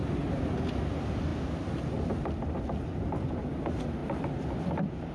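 A small fishing boat under way: its motor runs steadily under wind and water noise. From about two seconds in, a series of short light knocks and clicks comes over it, the strongest near the end.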